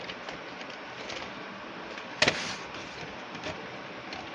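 VHS tapes in plastic cases being handled and pulled from a shelf: light scattered ticks and one sharp plastic clack about two and a half seconds in, over a low steady hiss.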